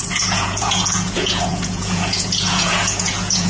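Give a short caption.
Moringa-leaf omelette patty frying in hot oil in a stainless steel pan.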